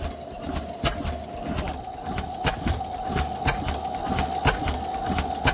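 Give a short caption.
Early Capel's Otto-type gas engine with hot-tube ignition being started, its flywheel turned by hand.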